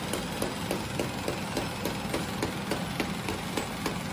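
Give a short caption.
Automatic bread-making machine running.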